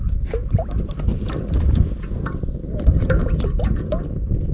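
Cooking oil poured in a thin stream from a plastic jerrycan into a metal cooking pot, over a low rumble and scattered small clicks.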